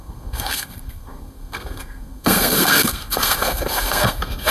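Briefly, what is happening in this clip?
Hands handling and unpacking cosmetics packaging.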